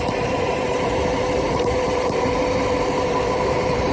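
Small electric dirt bike riding at a steady speed: its motor gives a constant whine over wind and tyre noise.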